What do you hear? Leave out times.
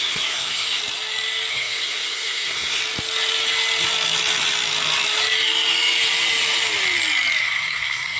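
Angle grinder fitted with a thin steel-cutting disc, cutting through a piece of steel: a steady motor whine with the harsh grinding of the disc on metal.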